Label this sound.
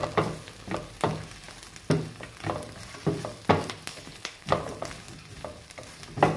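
frying pan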